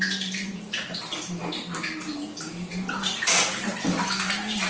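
Water splashing and sloshing in a plastic baby bath basin as a hand washes the baby, with a sharp, louder splash about three and a half seconds in.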